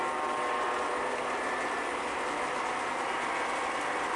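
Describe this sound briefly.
Several electric model trains running at once on a layout: a steady mechanical whir and clatter of motors, gears and wheels on track, with faint motor whines that come and go at different pitches as the trains pass.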